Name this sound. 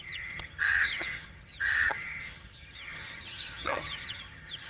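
chicken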